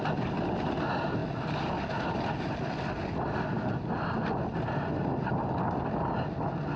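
Dirt bike engine running steadily while riding, with wind noise on the microphone.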